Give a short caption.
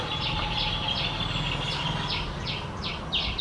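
Common tailorbird calling.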